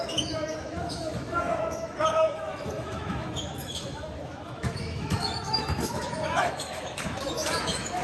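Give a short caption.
A basketball bouncing on a hardwood gym floor during play, with repeated sharp knocks that echo in a large hall, over background voices of players and spectators.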